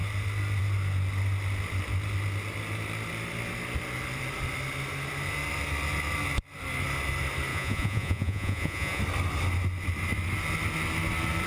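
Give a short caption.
Racing kart engine recorded onboard, running hard and easing off through the corners, its pitch rising and falling with the throttle.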